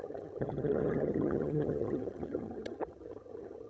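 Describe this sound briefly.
Scuba diver breathing through a regulator underwater.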